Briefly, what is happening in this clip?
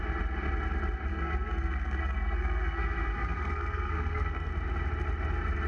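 Motorcycle engine running steadily on the move, with a strong steady low rumble underneath and no sudden changes in speed.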